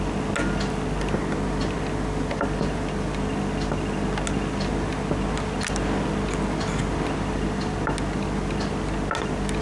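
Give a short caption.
Sharp, irregularly spaced clicks of a marker tapping against a whiteboard while writing, about ten over the stretch, over a faint steady hum.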